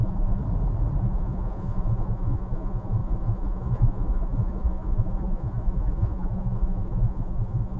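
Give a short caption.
Steady low rumble of a car being driven: road and engine noise that holds level throughout, with no sharp events.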